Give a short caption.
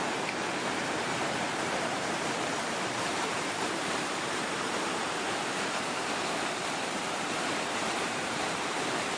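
Shallow rocky river rushing over boulders, a loud steady rush.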